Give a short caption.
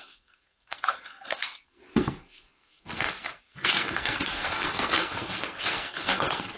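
Packaging rustling and crinkling as hands rummage in a cardboard box.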